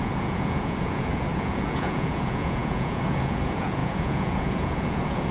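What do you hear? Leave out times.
Steady airliner cabin noise in flight: an even, unbroken rumble with a hiss above it.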